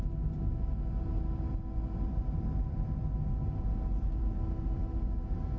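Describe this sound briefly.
Boeing 737-700 cabin noise over the wing during landing rollout: a loud, dense rumble as the jet decelerates on the runway, with an engine tone falling slowly in pitch as it slows.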